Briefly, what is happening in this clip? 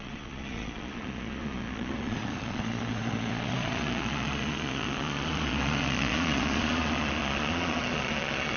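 Engine of a snow-clearing machine running close by and working, its note rising and falling as it pushes and backs off.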